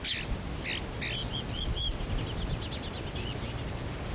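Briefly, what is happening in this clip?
Songbirds calling.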